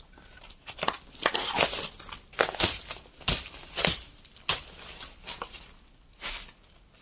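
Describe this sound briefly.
Footsteps crunching through dry leaf litter and brushing past undergrowth.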